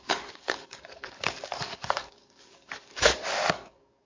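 Padded kraft-paper mailer envelope crinkling and rustling as it is handled and torn open, in a string of short rustles with the loudest, longer rip a little after three seconds in.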